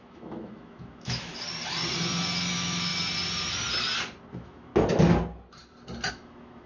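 DeWalt 18V cordless drill/driver running steadily for about three seconds, unscrewing a long screw that holds the shower valve's trim plate. About four and a half seconds in comes a single loud knock.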